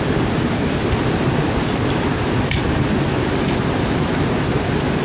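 One sharp knock of stone against stone about two and a half seconds in, as rocks are handled and set down, over a steady hiss.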